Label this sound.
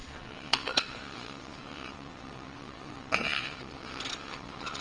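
hammer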